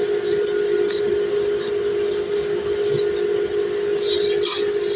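Steady low hum with faint rustling, and a short hiss about four and a half seconds in.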